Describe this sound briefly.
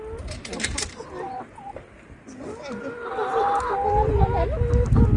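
A flock of brown laying hens clucking and calling, many short rising-and-falling calls overlapping.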